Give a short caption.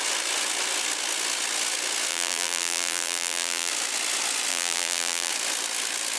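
Avro Lancaster's Rolls-Royce Merlin piston engines running as the bomber taxis past, a loud, unbroken drone whose tone shifts slightly as the aircraft draws near.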